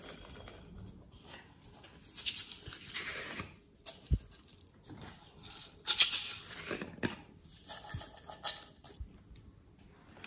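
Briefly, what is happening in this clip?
Hands handling and opening silicone pencil cases and small plastic boxes: irregular rustles, clicks and zip pulls, some louder than others.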